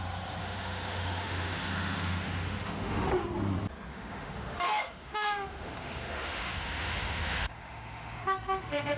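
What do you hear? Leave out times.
Trains passing through stations and sounding their horns: a string of short clips, each with brief pitched horn blasts over the low rumble and rush of the passing train, with abrupt cuts between clips.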